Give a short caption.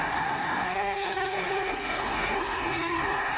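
Yamaha R1 inline-four motorcycle engine at high revs near top speed, heard from the bike itself over wind rush.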